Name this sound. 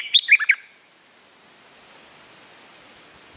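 bulbul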